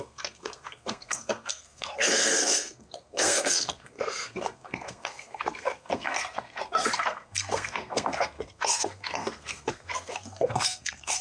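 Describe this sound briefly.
Close-miked chewing and mouth sounds of someone eating a rice dish, with a wooden spoon scraping and tapping a brass bowl. Many short clicks throughout.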